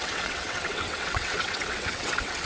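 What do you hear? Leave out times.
Shallow stream running over rocks.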